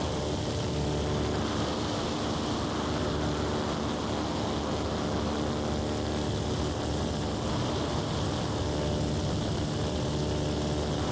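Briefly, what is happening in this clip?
Paramotor engine and propeller running steadily at cruise in flight, with a rush of air over the microphone.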